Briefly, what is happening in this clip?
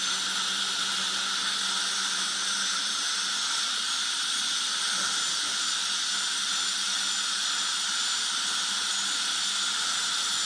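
Steady, unbroken hiss of dental equipment at work in the mouth during a filling: the suction tip drawing air and water alongside the high-speed drill at the tooth.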